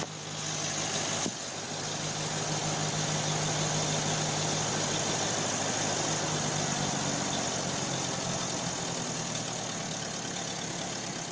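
Ferguson TO-20 tractor's four-cylinder petrol engine running steadily, a little louder a few seconds in and then easing off slowly. There is a single sharp click about one and a half seconds in.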